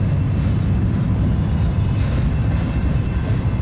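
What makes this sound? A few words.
freight train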